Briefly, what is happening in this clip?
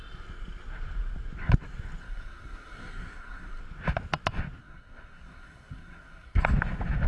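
Scooter engine running, muffled through a waterproof camera case.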